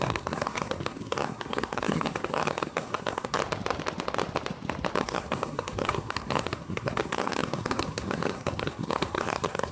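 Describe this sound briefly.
Aerial fireworks going off in a dense barrage.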